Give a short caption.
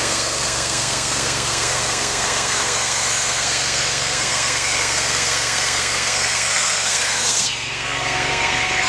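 580 Super Sucker gutter vacuum running: a steady whine with a hum underneath.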